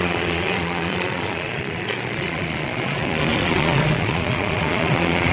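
Steady street traffic noise with a low engine hum.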